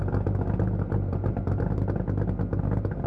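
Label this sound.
car exhaust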